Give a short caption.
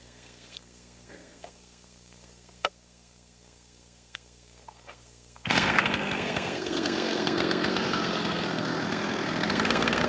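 Chainsaw cutting the sloping top cut of a tree-felling undercut.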